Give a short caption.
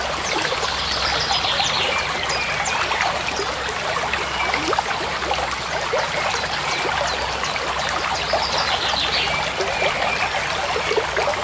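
Running water trickling and gurgling steadily, with many small bubbling sounds and no pauses.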